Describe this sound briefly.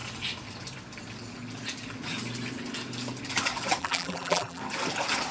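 Water splashing and sloshing in a foam-filled tub as a pug puppy climbs in and paddles about, over a steady wash of water that sounds like it is running or pouring in.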